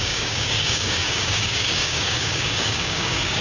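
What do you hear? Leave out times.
Small steam tank locomotive working hard with a goods train, its exhaust beating in hissy chuffs over a steady roar and low rumble.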